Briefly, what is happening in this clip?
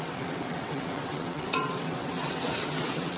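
A metal slotted spoon stirring chicken in a metal cooking pot, clinking and knocking against the pot in irregular strokes.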